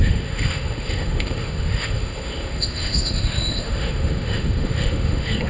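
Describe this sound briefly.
Steady low rumble of a small boat on the water.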